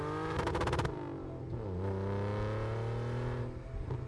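Car engine accelerating hard, its pitch climbing, with a rapid rattle of pops about half a second in. The pitch drops and climbs again about one and a half seconds in, as at a gear change, and near the end the engine eases off into a rough, crackling burble.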